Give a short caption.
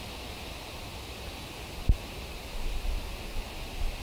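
Steady outdoor hiss.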